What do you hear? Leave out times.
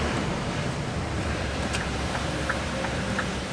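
A vehicle driving on a wet road, heard from inside the cab: a steady engine hum under a constant hiss of tyres on wet tarmac.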